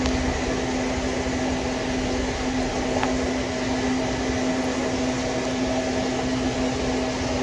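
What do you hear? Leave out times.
Steady hum and hiss of aquarium equipment, with a few constant whining tones over an even background noise.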